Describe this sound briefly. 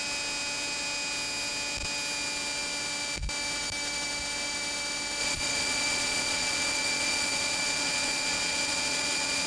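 Light aircraft's engine and cockpit noise recorded through the intercom feed: a steady hiss with a high, jet-like whine.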